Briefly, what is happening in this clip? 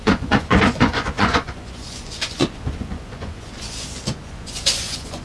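Plywood cabinet boxes being shoved and set in place on a concrete floor.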